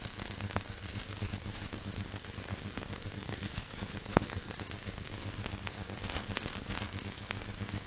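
Steady hiss and low mains-type hum of an old film soundtrack, with a few faint crackles and one sharp click about four and a half seconds in.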